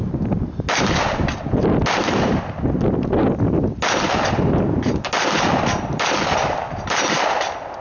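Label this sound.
gunshot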